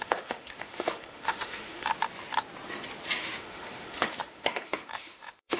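Hands rubbing and crumbling a crumbly rice-flour mixture in a stainless steel bowl: an irregular run of short scratchy rubs and small clicks as fingers work the flour against the bowl.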